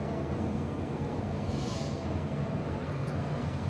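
A steady low room hum, with a soft, drawn-out exhale about two seconds in.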